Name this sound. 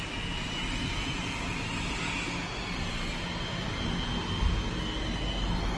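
ambient noise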